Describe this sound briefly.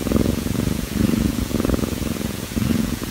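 Ragdoll cat purring steadily, right up close.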